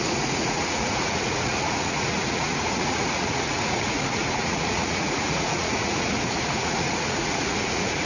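Small mountain stream rushing steadily over rocks and little cascades.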